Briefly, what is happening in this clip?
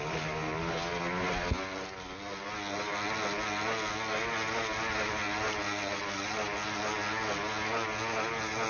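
Bicycle wheel spokes flapping against a homemade noisemaker, making a motorbike-like buzz whose pitch follows riding speed.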